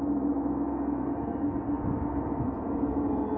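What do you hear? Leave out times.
Large gong on a stand being played, a dense, sustained wash of many ringing tones over a strong low hum.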